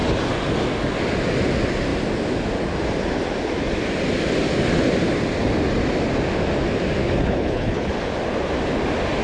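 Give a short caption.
Ocean surf washing up onto the beach close by, a steady wash of breaking waves, with wind buffeting the microphone.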